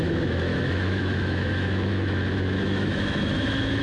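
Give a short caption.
Big-block dirt modified's V8 engine at racing speed under load.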